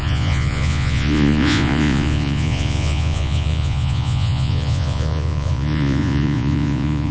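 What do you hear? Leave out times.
Car engine idling with a steady, even low drone.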